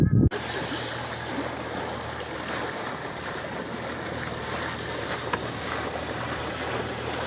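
Steady rush of wind and water along the hull of a Sadler 26 sailing yacht under way: an even hiss with no distinct events. A loud low rumble in the first half second cuts off abruptly.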